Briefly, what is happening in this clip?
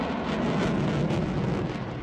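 F-15 fighter jet passing overhead, its twin Pratt & Whitney F100 turbofans making a loud, crackling jet roar.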